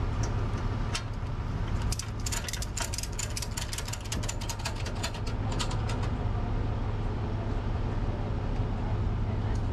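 Tow truck engine idling steadily, with a rapid run of sharp metallic clicks and clinks over the first half as the wheel-lift tie-down strap and hooks are worked and tightened at the car's wheel.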